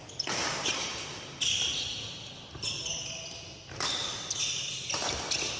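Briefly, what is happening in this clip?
Badminton doubles rally.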